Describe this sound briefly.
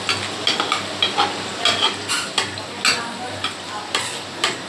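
Gulab jamun dough balls deep-frying in hot ghee in a metal kadhai: a steady sizzle with frequent sharp pops and clicks, as a slotted spoon stirs them in the oil.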